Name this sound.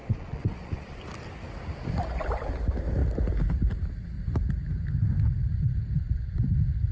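underwater stream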